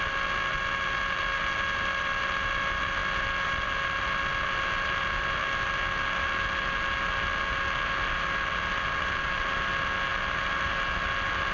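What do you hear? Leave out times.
Electric motor and propeller of an RC plane running steadily under power, heard from a camera on board as a constant whine over steady rushing air noise.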